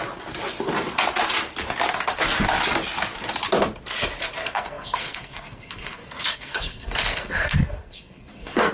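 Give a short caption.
Irregular scuffing, tapping and knocking as a Labrador retriever puppy scrambles about on a wooden floor and onto a bed, mixed with close rustling from the handheld camera.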